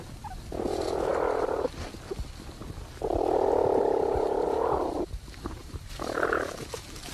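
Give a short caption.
Platypus young suckling from their mother in the nesting burrow, picked up close by a microphone in the chamber.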